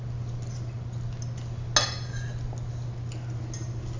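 Knife and fork working on a dinner plate, with one sharp ringing clink about two seconds in and a few faint ticks, over a steady low hum.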